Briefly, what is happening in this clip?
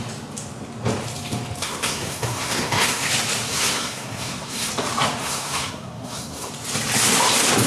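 Household handling sounds.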